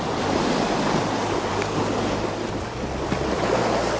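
Small sea waves lapping and splashing on a rocky shoreline, with wind buffeting the microphone.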